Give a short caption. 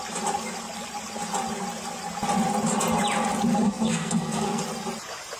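Water pouring from a thin plastic tube and splashing over plastic toy auto-rickshaws.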